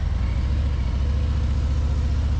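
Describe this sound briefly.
Car driving: a steady engine and road rumble.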